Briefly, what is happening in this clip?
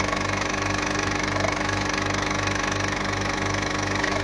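A motor running steadily: a constant mechanical hum with a regular low throb that does not change in speed.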